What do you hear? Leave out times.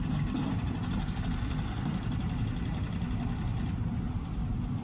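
Diesel engine of a Casagrande B280 CFA piling rig running steadily, a low, continuous engine drone.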